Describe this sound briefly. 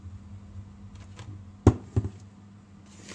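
A few sharp knocks and clinks of a spoon and bottles being handled and set down on a kitchen worktop.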